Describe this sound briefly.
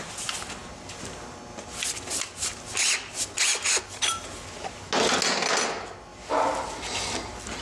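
Metal tools clicking and knocking against a transmission case as a cordless drill with a reamer is handled at the servo bores.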